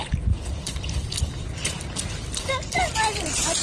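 Wellington boots splashing and stepping in a shallow puddle on gravel, soft splashes and small crunches, with low wind rumble on the microphone.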